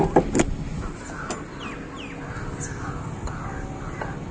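A few sharp metallic clinks and taps of hand tools on a motorcycle's engine covers, loudest in the first half-second, with crows cawing repeatedly in the background.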